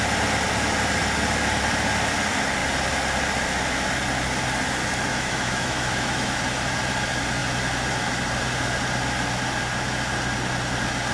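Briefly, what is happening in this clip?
Cessna 152's four-cylinder Lycoming engine and propeller running steadily, heard inside the cabin on the landing approach.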